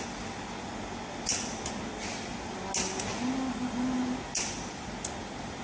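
Gas brazing torch being struck alight with a flint striker: sharp clicks in pairs roughly every second and a half, over a low steady hiss.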